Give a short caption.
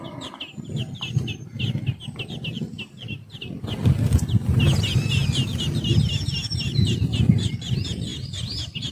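Songbird nestlings begging in the nest: a fast, steady train of high chirps, with a few separate higher chirps above it and low rustling underneath.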